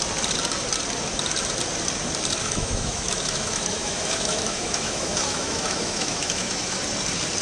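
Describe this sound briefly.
LEGO Great Ball Contraption modules running: small electric motors and plastic gears whirring, with steady dense clicking and clattering of plastic balls through the lifts and chutes, over the background chatter of a crowd in a large hall.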